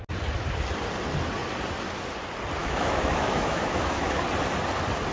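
Sea waves washing and breaking against rocks on a rocky shore: a steady surf wash that swells louder about two and a half seconds in. A brief dropout near the start marks a change from a gentler, low rumbling sea.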